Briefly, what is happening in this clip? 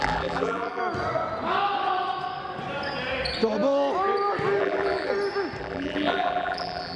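Sneakers squeaking again and again on a gym floor as volleyball players move about the court.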